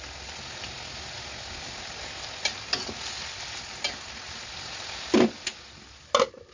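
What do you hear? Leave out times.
Vegetables sizzling as they stir-fry in a wok, with a metal spatula scraping and clinking against the wok.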